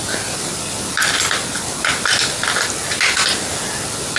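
Batteries being pressed into the plastic battery compartment of a toy RC car remote: several light, sharp clicks and taps, beginning about a second in.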